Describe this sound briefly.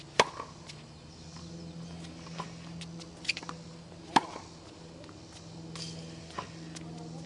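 Tennis balls struck with a racket and bouncing on a hard court.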